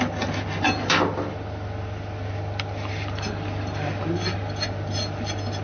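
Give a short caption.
Kitchen knife cutting and scraping through hard dried herring (migaki nishin) on a cutting board: irregular scrapes, crackles and knocks of the blade on fish and board.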